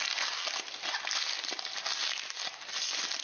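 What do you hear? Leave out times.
Foil wrapper of a Panini Prime hockey card pack being torn open and crumpled by hand.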